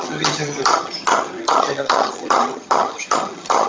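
Slow, evenly spaced hand claps, about two and a half a second, with low voices in the room between them.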